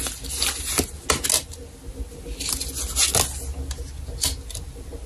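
A deck of tarot cards being shuffled and handled by hand: quiet, scattered soft snaps and rustles of the card edges over a faint low hum.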